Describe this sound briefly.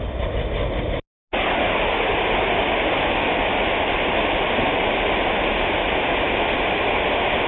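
Steady rushing of river water over riffles in the Siuslaw River.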